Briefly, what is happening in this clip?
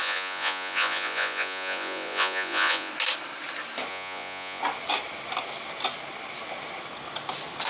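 Irregular light metallic clicks and clinks of stainless-steel tong parts, washers and pins being handled and fitted together by hand, with pliers working at a pin.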